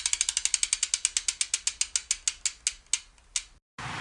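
Bicycle freewheel hub ratchet clicking as a wheel coasts down: faint, even clicks at about ten a second that slow steadily to a few widely spaced last clicks, then stop.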